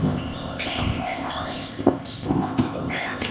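Futsal ball being kicked and bouncing on a modular sport court in a large hall, as a few sharp knocks, the loudest about a third of half a second in. Players' distant shouts sound under the knocks.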